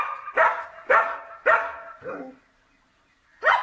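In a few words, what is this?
dog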